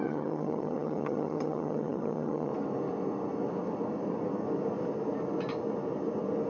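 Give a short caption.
Steady roar of a gas burner heating the work, with a few light metal clinks on top.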